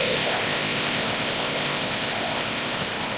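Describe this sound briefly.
Steady, even outdoor background hiss with no clear event in it. Only a few faint, indistinct pitched sounds rise above it now and then.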